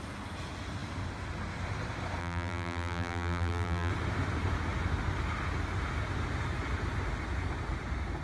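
ITX-Cheongchun electric train running past on the track: a steady low rumble of wheels on rail that grows louder over the first few seconds, then holds.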